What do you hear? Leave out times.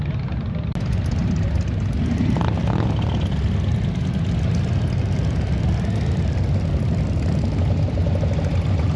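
Motorcycle engines rumbling as bikes ride past, with people's voices mixed in.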